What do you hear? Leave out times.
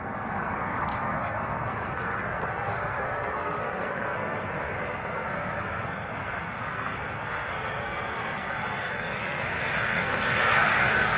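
Boeing 757's two Pratt & Whitney PW2000 turbofans on landing approach.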